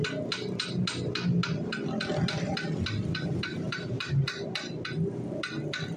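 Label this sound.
hammer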